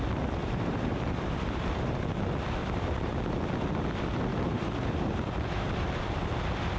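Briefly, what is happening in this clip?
Weight-shift microlight trike in steady cruise flight: its engine and pusher propeller drone evenly under a heavy, constant rush of wind on the wing-mounted camera's microphone.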